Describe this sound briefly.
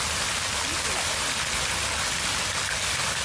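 Fountain jet splashing steadily onto a pond's surface, an even hiss of falling water.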